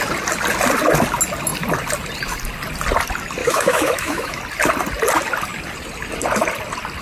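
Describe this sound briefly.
Dog swimming and paddling in a shallow stream.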